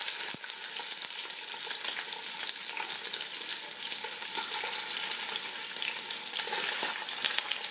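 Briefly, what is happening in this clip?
Raw chicken pieces frying in hot olive oil in a stainless steel pot.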